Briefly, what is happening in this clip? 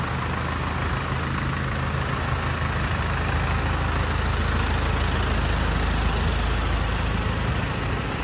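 The truck's MAN 155 bhp turbocharged, charge-cooled diesel engine idling steadily, with a low, even running note.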